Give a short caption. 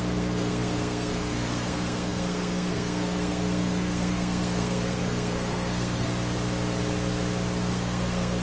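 Steady electrical mains hum with a stack of overtones over faint hiss, unchanging throughout.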